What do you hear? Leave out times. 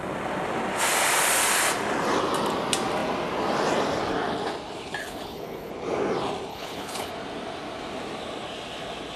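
Oxy-acetylene cutting torch hissing steadily as its oxygen jet cuts through the steel of an I-beam.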